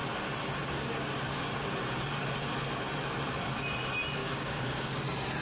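Gas brazing torch flame hissing steadily as it brazes a copper refrigerant line onto the stub of a new Voltas deep-freezer compressor; the hiss cuts off near the end as the torch is taken away.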